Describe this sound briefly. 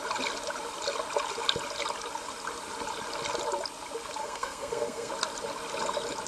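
Underwater sound picked up by a snorkeller's camera: a muffled, even water noise sprinkled with many short clicks and crackles.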